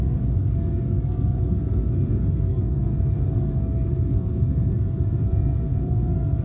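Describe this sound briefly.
Jet airliner cabin noise from a window seat: a steady, loud low rumble of engines and airflow with a constant hum above it.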